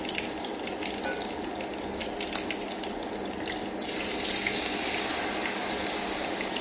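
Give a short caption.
Hot oil sizzling and crackling around shrimp-and-batter fritters frying in a pan.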